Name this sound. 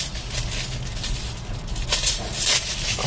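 plastic wrapper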